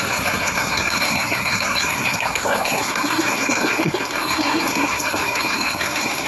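Cummins ISC diesel engine idling steadily, with the electric cooling fans running. A single brief thump about four seconds in.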